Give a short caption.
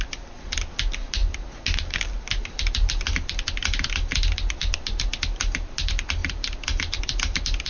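Continuous fast typing on a KBMG68Pro (FK680 Pro) gasket-mount mechanical keyboard in an acrylic case, with prelubed Akko Lavender switches and PBT keycaps. The keystrokes come dense and quick.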